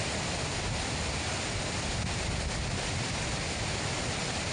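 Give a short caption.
Steady rush of river water flowing over rocks, with occasional low gusts of wind buffeting the microphone.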